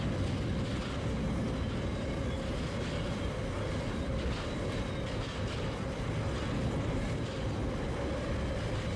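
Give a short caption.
Steel wheels of a long rake of mineral sands container wagons rolling past at a steady pace, with a continuous rumble and a steady high wheel squeal.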